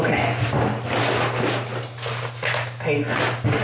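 Rustling and crinkling of packaging as items are handled and pulled from an opened cardboard subscription box, in irregular short bursts with a few light knocks.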